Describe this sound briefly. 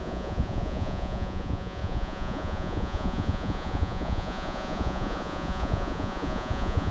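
Indian Ocean surf breaking and washing up a sandy beach: a continuous rush of foam and water that swells and eases as the waves come in.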